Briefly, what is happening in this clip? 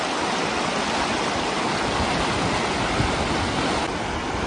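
Fast, shallow mountain river rushing over stones.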